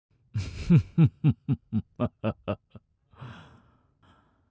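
A man laughing heartily: a run of about nine short "ha" pulses, each falling in pitch, ending in a breathy exhale.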